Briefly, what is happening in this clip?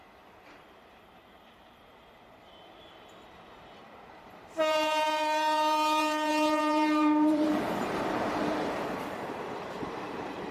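Horn of a WAM-4 electric locomotive.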